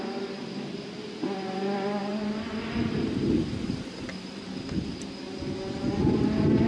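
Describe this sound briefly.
Rally car engine heard at a distance and out of sight, revving up and dropping back again and again as it shifts gears and brakes along the stage.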